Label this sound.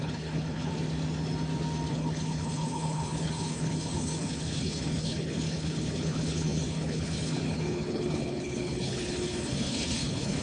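freight train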